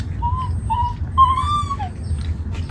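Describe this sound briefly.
Young monkeys giving short, high coo calls that rise and fall.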